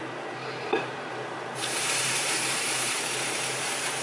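A single sharp knock of a plastic spatula against the cookware about a second in, then a steady sizzling hiss from the hot frying pan on the burner.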